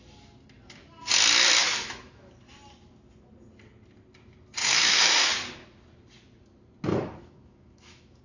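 Cordless drill/driver run in two bursts of about a second each, then a brief third burst that winds down in pitch.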